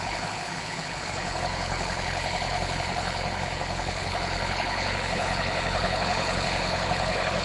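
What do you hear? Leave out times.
Escorts backhoe loader's diesel engine running steadily.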